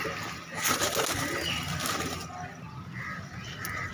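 Domestic pigeons: a few sharp wing flaps about a second in, with faint cooing.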